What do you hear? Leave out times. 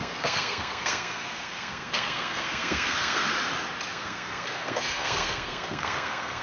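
Ice hockey play in a large indoor arena.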